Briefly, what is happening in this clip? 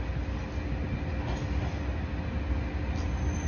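KiHa 185 diesel multiple unit pulling into a station.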